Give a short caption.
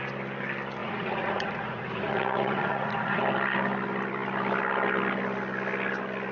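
Light propeller aircraft flying over.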